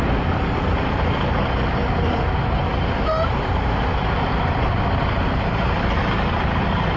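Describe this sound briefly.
Freightliner Cascadia semi truck's diesel engine running at low idle as the tractor-trailer backs slowly, a steady low rumble throughout.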